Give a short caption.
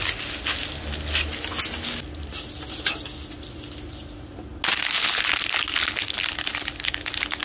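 Plastic bun wrappers and aluminium foil crinkling and tearing as hands unwrap buns and wrap them in foil.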